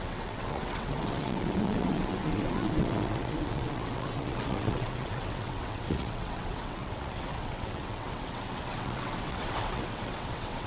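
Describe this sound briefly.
Wind buffeting the microphone over surf and the running of boat motors.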